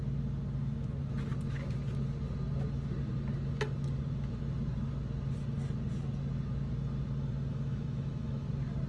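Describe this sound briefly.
Steady low mechanical hum, unchanging throughout.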